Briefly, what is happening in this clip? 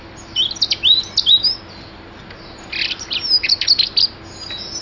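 Caged blue-headed robin (robin kepala biru) singing.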